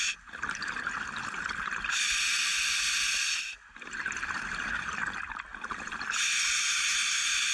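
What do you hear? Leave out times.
A scuba diver breathing through a regulator underwater.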